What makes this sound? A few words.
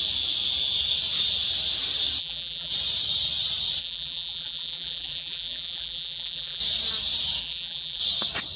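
insects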